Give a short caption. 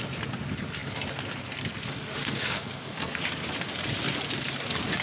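An SUV's engine running at low speed as it crawls over a muddy, rutted track, with scattered knocks and wind noise on the microphone.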